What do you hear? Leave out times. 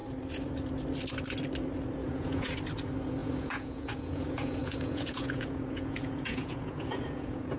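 Eggs being cracked against a bowl and emptied into it: scattered light taps and clicks of shell on the bowl over a steady low hum.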